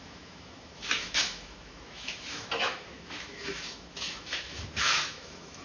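Light kitchen handling noises at a stove: a scatter of short rustles, taps and scrapes as small containers and pots are handled, with a slightly longer rustle near the end.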